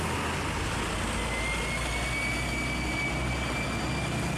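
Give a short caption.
Heavy diesel trucks running close by in traffic: a steady low engine rumble with road and tyre noise from a Hino 500 container truck pulling away.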